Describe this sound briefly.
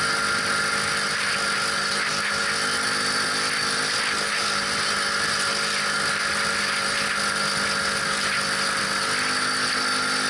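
Lambretta SX 200 scooter's two-stroke single-cylinder engine running at a steady cruise, its note rising and dipping slightly with the throttle, under a constant rush of wind and road noise.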